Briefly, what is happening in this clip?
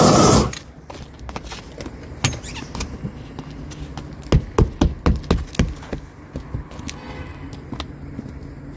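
Propane roofing torch burning with a steady rushing noise as it heats the seam edge of a torch-on cap sheet.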